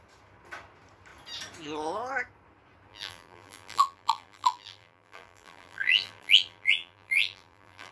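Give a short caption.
African grey parrot whistling and chirping in short scattered calls.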